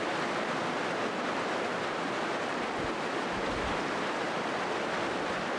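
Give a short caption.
River rapids rushing over rocks: a steady, loud wash of water with no break.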